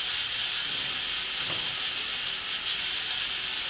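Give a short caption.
K'nex Motorized Madness ball machine running: a steady hissing whir from the motor-driven lift and balls rolling along the plastic track, with a few louder clacks of balls.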